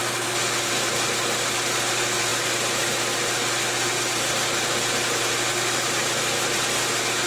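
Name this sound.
drill press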